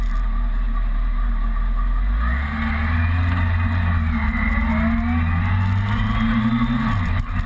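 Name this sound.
motorcycle engine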